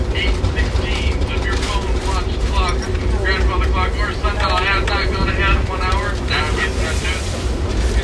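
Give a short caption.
A conductor's announcement over a passenger train's public-address system, talking about the coming Gallup stop and the time, over the steady low rumble of the moving train.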